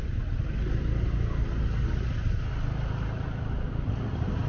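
Motorbike engine running steadily at low speed in slow road traffic, a constant low drone, with the surrounding traffic mixed in.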